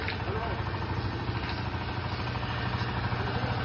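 Steady low mechanical rumble, with faint voices talking in the background.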